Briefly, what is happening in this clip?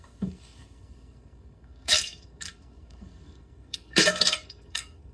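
Feces plopping into toilet bowl water: a few short splashes.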